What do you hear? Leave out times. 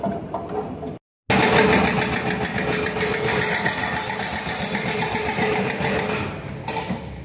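Kobelco hydraulic excavator working, its diesel engine and hydraulics running with a steady whine under loud stretches of rough scraping and clattering as it digs and moves rock and earth.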